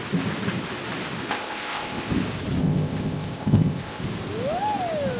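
Steady rain with low thunder rumbling through the middle. Near the end, a short whistling tone rises and then falls.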